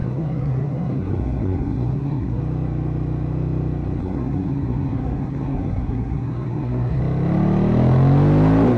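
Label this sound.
motorcycle engine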